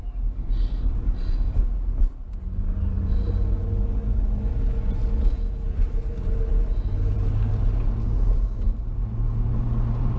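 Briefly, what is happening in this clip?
Chevrolet Corvette's V8 engine running at low revs, heard from inside the cabin as the car moves slowly, a steady low rumble.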